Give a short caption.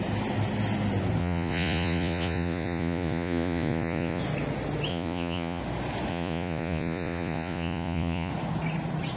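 Outdoor ambience: small birds chirping now and then over a steady low traffic hum.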